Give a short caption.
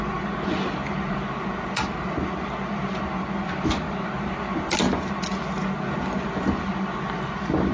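Scattered sharp metallic clicks and taps as a hand tool works at a weld-built-up broken exhaust manifold stud on an aluminium cylinder head. Under them runs a steady low hum.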